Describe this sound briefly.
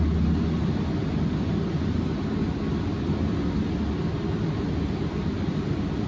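Steady low rumble of background noise with a faint hiss above it, with no distinct events.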